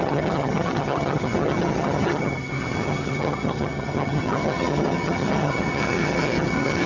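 Small fishing boat's engine running under way, mixed with wind on the microphone and water splashing against the hull. From about six seconds in, the engine's steady hum comes through more clearly.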